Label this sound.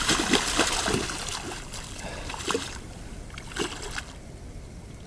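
fish splashing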